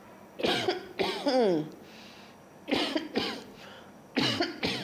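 A person coughing hard in three short bouts of two or three coughs each.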